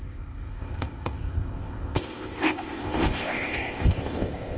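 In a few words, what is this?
handling noise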